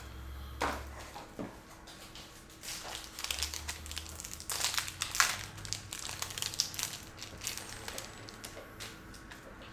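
Crinkling and rustling of packaging being handled, with many light clicks, busiest in the middle.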